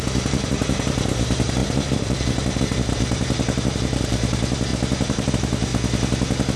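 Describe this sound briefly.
Rally car engines. First a Mitsubishi Lancer Evolution blips its revs up and down.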